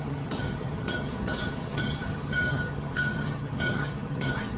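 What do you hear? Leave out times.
Sliced shiitake mushrooms stir-frying in a wok, a steady sizzle under the spatula.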